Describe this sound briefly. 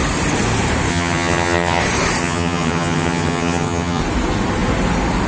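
Steady city street traffic: cars driving past on the road beside the pavement, a continuous noise of tyres and engines.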